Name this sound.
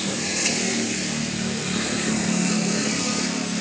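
engine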